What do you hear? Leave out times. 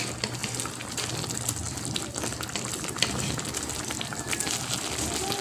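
Milkfish pieces simmering in a tomato sauce in a shallow pan, with a steady sizzle and many small bubbling pops. A wooden spatula scrapes and nudges the fish in the pan.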